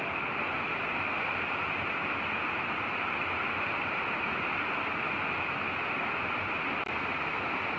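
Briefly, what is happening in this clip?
Steady, even rush of water sheeting down the sloping rock face of a slide-type waterfall.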